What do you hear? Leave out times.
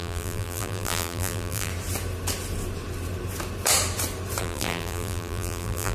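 A deck of tarot cards being shuffled in the hands: irregular soft card clicks and slaps.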